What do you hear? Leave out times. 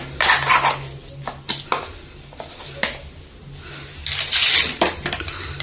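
Plastic fork clicking and scraping against a plastic container of salad in short, irregular clicks, over a low steady hum.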